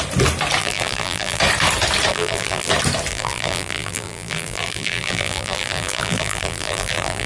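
Wire whisk beating a thin liquid mixture of milk, eggs and oil in a bowl: quick, irregular clicks and scrapes of the wires against the bowl's sides, getting fainter near the end.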